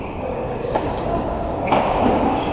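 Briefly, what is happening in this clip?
A doubles racket rally in an indoor hall.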